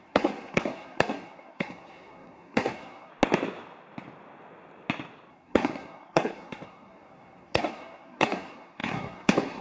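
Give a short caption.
Prevot JW4000 firework compact (cake battery) firing its shots in sequence.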